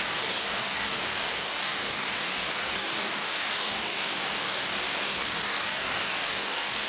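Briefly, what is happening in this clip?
Steady loud rush of air over a quadcopter's onboard camera microphone in flight, with a low steady hum underneath.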